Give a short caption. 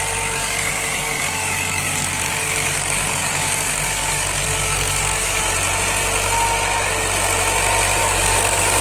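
A 1967 Belarus tractor's diesel engine running steadily under load as it pulls an 18-disc harrow through tilled soil.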